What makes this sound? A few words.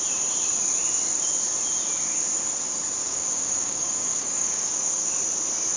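insects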